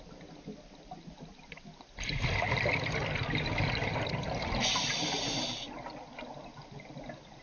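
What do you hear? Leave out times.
A scuba diver breathing through a regulator underwater.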